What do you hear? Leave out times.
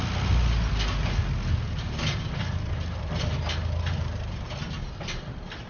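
Tractor engine running as it pulls a small square baler, with the baler's mechanism clicking and clanking irregularly.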